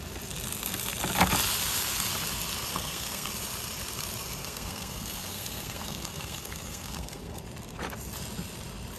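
Meat sizzling on the wire grill rack of a cardboard smoker box. Two sharp clicks come at the very start and about a second in. The sizzle swells after the second click and slowly dies down.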